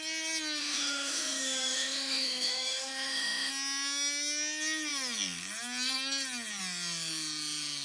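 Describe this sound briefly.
Dremel rotary tool with a cutting bit whining at high speed as it cuts through aluminum sheet and the board beneath. Its pitch sags sharply and climbs back a few times as the wheel bites into the cut.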